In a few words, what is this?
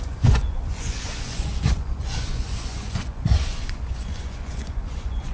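dough handling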